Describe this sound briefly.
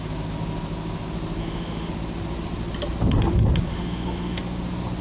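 Steady hum of a car's engine and running gear heard from inside the cabin.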